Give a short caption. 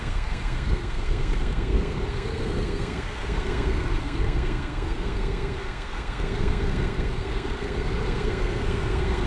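Fendt 1050 Vario tractor's 12.4-litre MAN six-cylinder diesel running under load while it drives the Brent 1596 grain cart's unloading auger, with corn pouring out of the spout.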